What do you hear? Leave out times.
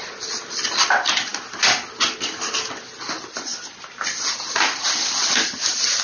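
Cardboard packaging and plastic wrapping being handled: crinkling rustle with many sharp clicks and knocks as the boxes are pulled apart and the wrapped speakers are lifted out.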